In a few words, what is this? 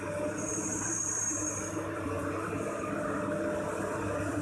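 excavator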